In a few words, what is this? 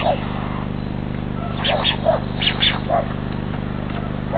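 animal calls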